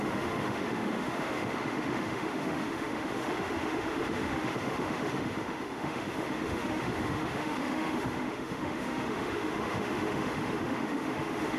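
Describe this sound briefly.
Diesel-hauled passenger train running on the line, a steady rumble and clatter of wheels on rails.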